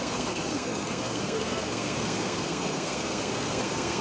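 Steady loud din with indistinct voices mixed into it.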